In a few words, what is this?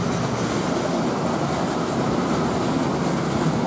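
freight train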